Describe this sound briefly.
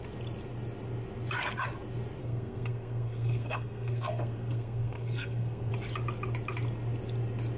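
Cooked spaghetti being tossed in a frying pan with silicone-tipped tongs: scattered soft clicks and wet squishing, over a steady low hum.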